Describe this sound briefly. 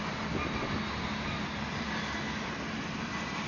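Covered hopper cars of a CN potash freight train rolling by: a steady rumble of steel wheels on the rails, with occasional clanks and knocks.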